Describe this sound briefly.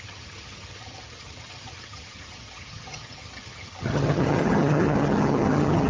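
Steady light rain with scattered drip ticks.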